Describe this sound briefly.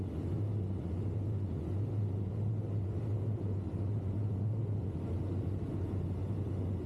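Triumph Tiger motorcycle under way at a steady pace: a steady low rumble of engine and wind noise that swells and eases slightly.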